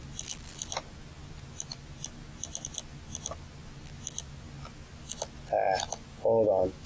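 Computer mouse buttons clicking, in single clicks and quick runs of two or three. Two short vocal murmurs come about six seconds in.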